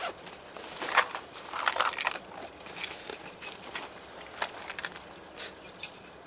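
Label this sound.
zipper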